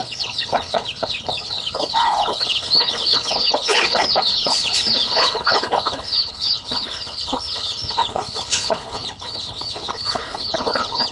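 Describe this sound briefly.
Hens clucking while chicks peep continuously in a high, rapid chorus, with occasional sharp clicks.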